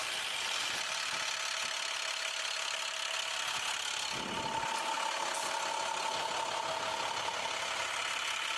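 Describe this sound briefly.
International MaxxForce DT inline-six diesel engine idling steadily, heard close up in the open engine bay.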